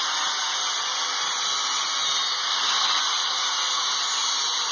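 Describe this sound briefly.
Angle grinder grinding the welded quarter-inch steel plate of a hammer head: a steady hissing grind with a faint steady whine underneath.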